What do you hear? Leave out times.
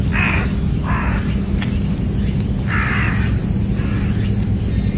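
A bird's harsh calls.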